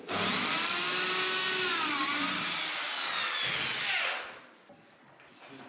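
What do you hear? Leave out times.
Bosch electric drill boring into the edge of a cupboard door panel.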